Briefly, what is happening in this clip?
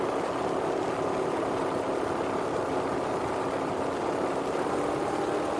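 Speedboat's supercharged engine running hard at speed.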